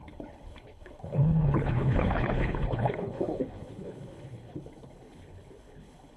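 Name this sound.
bubbles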